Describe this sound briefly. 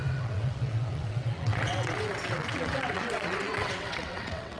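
Basketball bouncing on a hardwood gym floor.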